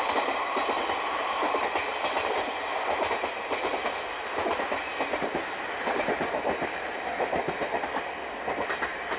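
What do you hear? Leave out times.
JR Kyushu KiHa diesel railcar running along the line, its wheels clattering over the rail joints in a quick, uneven run of clicks.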